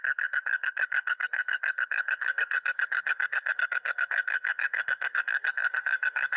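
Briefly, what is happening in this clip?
Male toad calling with its throat sac inflated.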